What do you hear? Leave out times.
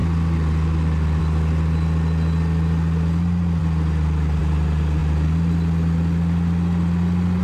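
Diesel engine of heavy earthmoving machinery running steadily, its pitch sagging briefly and recovering a few times as the load changes.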